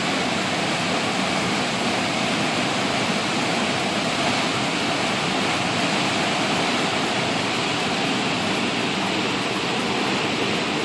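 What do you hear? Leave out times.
Turbulent floodwater rushing and churning in white-water rapids, a steady, loud rush of water. It is water let out of a brim-full lake to keep it from overflowing.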